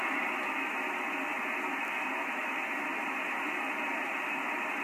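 Shortwave receiver static from an Icom HF transceiver on the 80-metre band: a steady hiss cut off above about 3 kHz, with the MFJ-1026 noise canceller switched off, so the signal on frequency is buried in the local electrical noise.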